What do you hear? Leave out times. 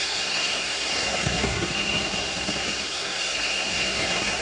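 Presto SaladShooter electric hand mixer running steadily with a high motor whine, its beaters whipping egg whites into stiff meringue.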